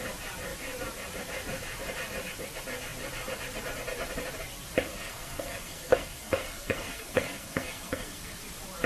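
Charcoal or pastel stick tapping and dabbing on paper taped to a wooden drawing board: a series of sharp, irregular taps in the second half, over a faint steady hum.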